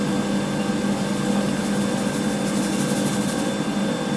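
Thermomix food processor's motor running with a steady hum.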